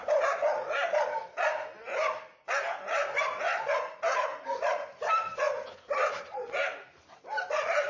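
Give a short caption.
Several dogs barking and yelping without pause.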